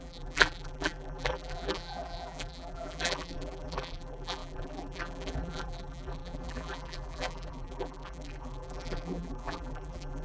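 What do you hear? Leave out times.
A person eating close to a clip-on microphone: chewing and biting on papaya salad with grilled chicken and rice noodles, with many short sharp clicks and crunches spread throughout.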